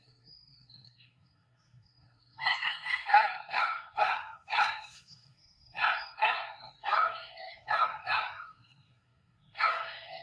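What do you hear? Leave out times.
Kitten mewing.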